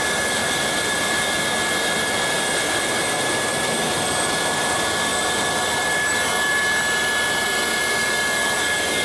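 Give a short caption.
Helicopter in flight heard from inside the cabin: a steady high engine whine of several tones over a dense rushing of rotor and airflow noise, as it slows on its approach to land.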